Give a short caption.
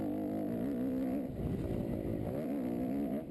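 Kawasaki KX250F four-stroke single-cylinder motocross engine being ridden hard around a dirt track. It revs up and eases off again and again, its pitch rising and falling with throttle and gear changes, with brief drops where the throttle is shut.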